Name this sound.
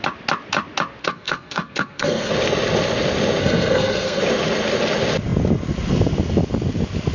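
chopping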